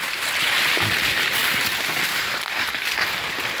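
Maize leaves rustling and brushing against the person and the camera while walking through rows of tall corn, a steady hiss with a few sharp crackles and footsteps.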